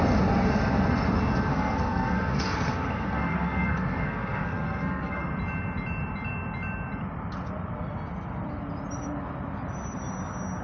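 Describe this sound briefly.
The tail of a BNSF coal train rolling past a grade crossing.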